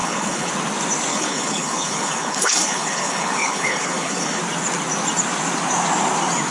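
Steady outdoor riverside hiss of flowing water and breeze, with a few faint high chirps and one sharp click nearly two and a half seconds in.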